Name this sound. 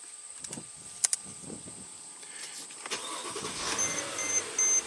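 car engine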